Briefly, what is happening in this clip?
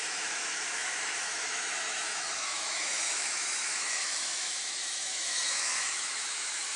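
A hair dryer fitted with a diffuser switches on suddenly and runs steadily, blowing air across wet acrylic paint on a canvas. Its level rises and falls slightly as it runs.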